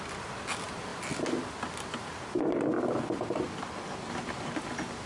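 Socket wrench with extension clicking and rattling as it loosens a bolt on a generator's air-cleaner housing, a quick run of clicks loudest a little under halfway through.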